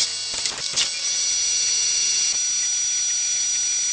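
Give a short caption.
Tormach 1100MX CNC mill running, with a steady high-pitched whine, a few clicks and a tone that falls slowly in pitch. It ends with a single sharp click.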